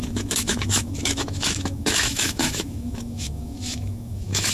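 Light clicks and scrapes of plastic set squares and rulers being handled in a metal geometry tin, a quick flurry through the first couple of seconds and a few more near the end.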